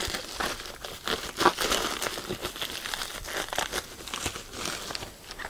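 A plastic shipping mailer being ripped open and handled, with irregular crinkling and rustling that thins out near the end.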